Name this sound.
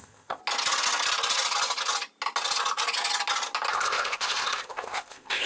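power tool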